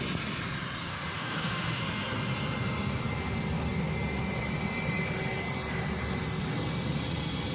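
Airbus A320 turbofan engines running at low taxi power as the airliner rolls slowly past close by. There is a steady rumble under a high whine, with a short rising tone about five and a half seconds in.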